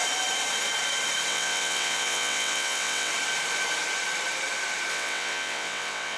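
Fukuoka City Subway train running past an underground platform. The dense running noise of the cars carries high steady whines, and the sound slowly eases off.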